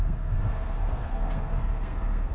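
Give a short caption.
A trailer-mounted sewer jetter's engine and high-pressure water pump running steadily.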